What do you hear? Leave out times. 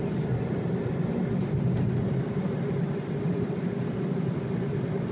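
Steady engine and road noise heard from inside a moving car's cabin, a low even rumble with a faint steady hum.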